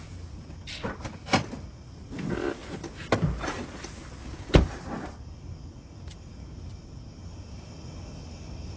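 A run of clicks and knocks with some rustling, like a door or a car's door and fittings being handled, the loudest knock about four and a half seconds in; after that only faint background.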